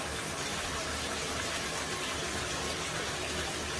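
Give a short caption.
Bathtub tap running steadily, its stream splashing onto the tub floor.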